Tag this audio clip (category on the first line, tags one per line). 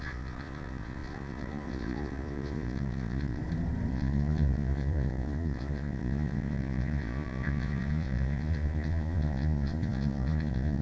Soundscapes > Nature
phenological-recording
artistic-intervention
data-to-sound
nature
field-recording
sound-installation
weather-data
modified-soundscape
soundscape
Dendrophone
raspberry-pi
alice-holt-forest
natural-soundscape